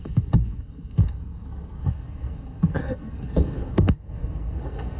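A string of sharp clicks and knocks as people move about inside a parked car, with the loudest click about four seconds in.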